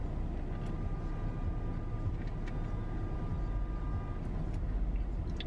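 Steady road and engine rumble of a car being driven, heard from inside the cabin.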